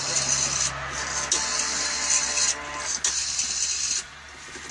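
Rotary telephone dial turned and released digit after digit: each return whirs and is marked by a sharp click, about every one and a half to two seconds.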